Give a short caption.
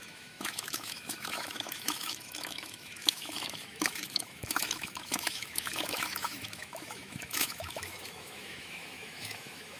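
Water poured from a plastic-bottle fish trap into a plastic bucket of water, trickling and splashing in repeated pours as the catch of small fish and eels is emptied out.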